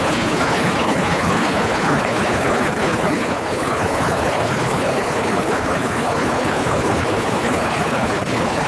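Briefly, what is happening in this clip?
The Temperance River's whitewater rushing through a narrow rock gorge.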